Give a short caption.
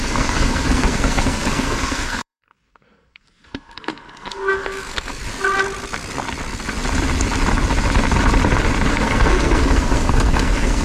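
Mountain bike descending a dirt and gravel trail: wind rushing over the camera microphone and the tyres rolling and rattling over the ground.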